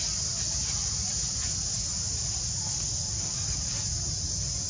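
Steady, high-pitched drone of an insect chorus, cicadas singing in the trees, with a low rumble underneath.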